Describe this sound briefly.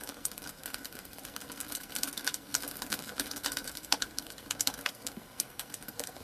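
Birch logs and birch bark catching fire in a Russian stove's firebox: faint, irregular crackling and popping that grows denser as the fire takes hold.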